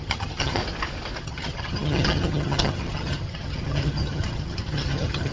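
Hail pelting down, a dense, irregular patter of sharp clicks and ticks on hard surfaces mixed with falling rain, growing louder about one and a half seconds in.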